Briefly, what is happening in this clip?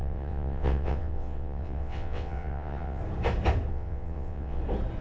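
KiHa 20 diesel railcar running along the line, heard from inside the car: a steady low drone from the engine and running gear.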